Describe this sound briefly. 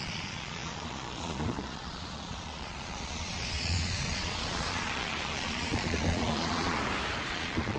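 Road traffic on a wet road.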